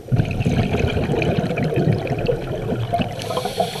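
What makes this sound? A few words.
scuba regulator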